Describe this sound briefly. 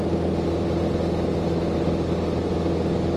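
Grumman AA-5B Tiger's four-cylinder Lycoming O-360 engine and propeller droning steadily in level cruise flight, a constant low hum with several steady tones.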